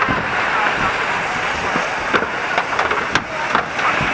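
Fire hose nozzle set to a solid stream, spraying water in a steady hiss. A few sharp cracks come through about two and a half, three and a half and four seconds in.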